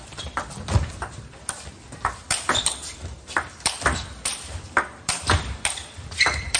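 Table tennis rally: the celluloid-type ball struck back and forth by rubber-faced bats and bouncing on the table, a run of sharp clicks, two or three a second.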